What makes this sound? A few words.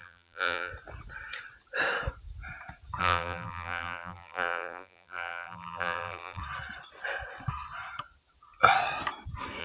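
breathing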